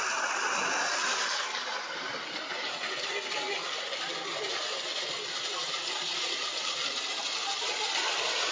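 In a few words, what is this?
waterfall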